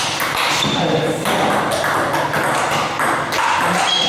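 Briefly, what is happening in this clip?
Table tennis ball being struck back and forth: quick runs of sharp clicks as it hits the rackets and bounces on the table, repeating throughout with short breaks between points.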